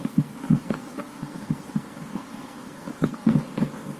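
Soft, irregular low thuds of hands patting and pressing a slab of play dough flat on a wooden tabletop, a few a second, with a slightly louder group of pats about three and a half seconds in.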